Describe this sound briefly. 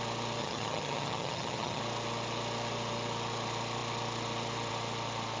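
Briggs & Stratton lawn mower engine, reassembled from donor-engine parts with a new carburetor, running steadily with the blade fitted: the rebuilt engine runs.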